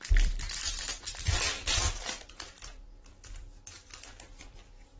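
Foil wrapper of a Topps Chrome trading-card pack being torn open and crinkled by hand. The tearing starts suddenly and is loudest in the first two seconds, then gives way to fainter crinkling.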